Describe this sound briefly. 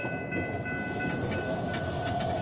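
Train rolling along the track.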